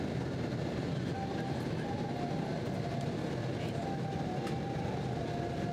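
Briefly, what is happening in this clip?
Steady, loud cabin roar of an Airbus A320-232 in the climb after takeoff, heard from a window seat over the wing: the deep rumble of its IAE V2500 turbofan engines and the airflow, with a faint wavering whine above it.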